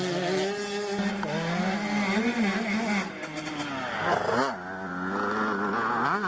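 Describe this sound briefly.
Two-stroke motocross bikes racing on a dirt track, several engines at once, revving up and down as the riders open and close the throttle.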